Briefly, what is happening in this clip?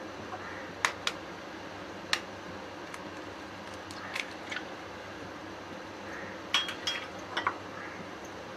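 Eggs tapped with a metal spoon to crack the shells and opened over a glass bowl: a series of sharp, irregular clicks and taps over a steady low hiss.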